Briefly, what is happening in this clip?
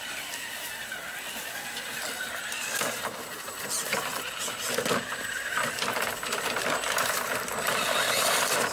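Element RC Enduro Sendero 1/10-scale trail truck's electric motor and gearbox whining in uneven throttle bursts as it crawls over grass and rocks, with scattered clicks and knocks.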